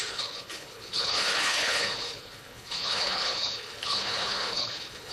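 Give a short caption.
Electric drive motors of a Remotec Cobra bomb-disposal robot's arm whirring in about five short stop-start bursts as the gripper is moved down toward its target.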